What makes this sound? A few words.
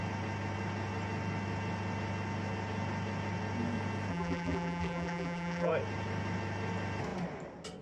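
lathe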